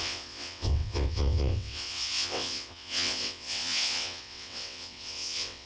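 A quick run of about five knocks or pats, about half a second in, as a hand pats down the round lid pressed over the cloth on a rope-bound pot's mouth, with rustling handling noise on and off around it.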